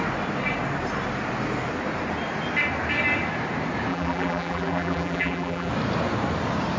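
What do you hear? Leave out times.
Steady noise of busy city road traffic: passing cars and buses.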